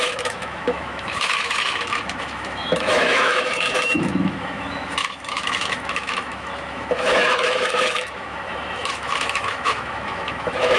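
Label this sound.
clay pebbles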